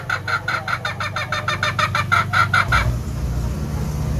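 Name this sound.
chicken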